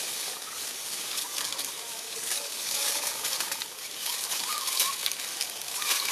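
Dry fallen leaves crackling and rustling as a baby monkey crawls and handles the leaf litter.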